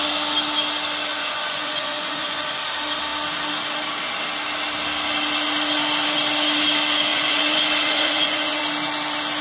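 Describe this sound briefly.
CNC router spindle running with its bit engraving a wood board: a steady hum under a rushing cutting noise that grows louder in places.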